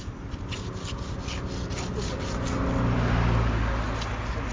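A knife scraping and cutting a rohu carp, making repeated short rasping strokes about two to three a second that thin out partway through. A low engine hum swells and fades about three seconds in.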